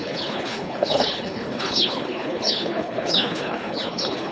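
Small birds chirping: short, high chirps that fall in pitch, about two or three a second, over a low murmur of voices.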